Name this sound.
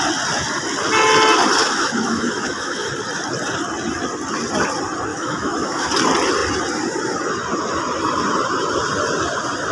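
flowing water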